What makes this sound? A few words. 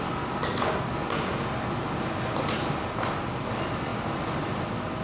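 martial arts movement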